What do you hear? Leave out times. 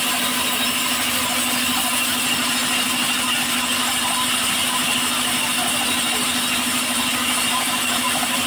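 Circular sawmill machine and its drive running steadily, a continuous even hum with no starts, stops or changes in pitch.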